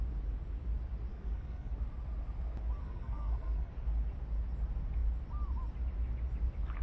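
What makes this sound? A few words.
bird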